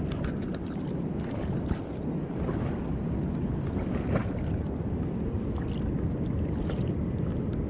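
Steady rushing of river water with wind buffeting the microphone, broken by a few faint clicks.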